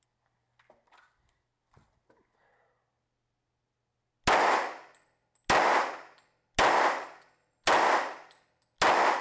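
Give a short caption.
A shot timer's start beep.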